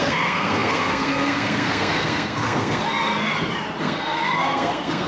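Battery-powered Power Wheels ride-on pickup truck driving across a concrete floor: a steady motor and gearbox drone with repeated short, falling squeals.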